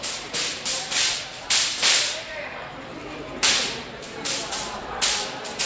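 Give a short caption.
Fireworks going off.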